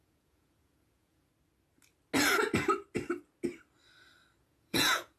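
A person coughing several times in short bursts, the first and loudest about two seconds in, with two more single coughs near the end.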